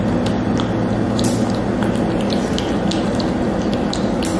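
Yorkshire terrier puppy eating from a stainless steel bowl: soft chewing with irregular small clicks against the metal, a few a second, over a steady low background hum.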